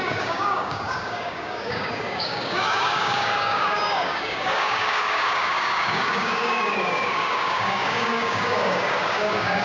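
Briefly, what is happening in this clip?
Basketball game in a gym: a basketball dribbling on the hardwood court under steady crowd chatter and shouts, echoing in the large hall.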